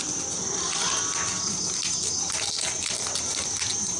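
A small piece of paper being folded and creased by hand, with a few sharp crinkles and clicks from about halfway through. A steady high-pitched insect trill runs underneath.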